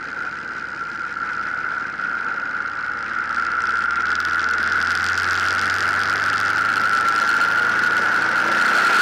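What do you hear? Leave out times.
Honda VTX 1800 V-twin engine running under way, mixed with wind rush and a steady high whistle.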